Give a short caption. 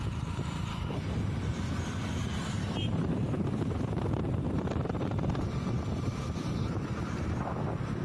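Steady rumble of a moving vehicle with wind buffeting the microphone, the low road and wind noise heard while riding along.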